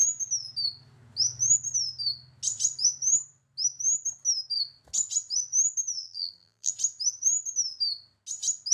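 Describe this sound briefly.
Male kolibri wulung, a sunbird, singing.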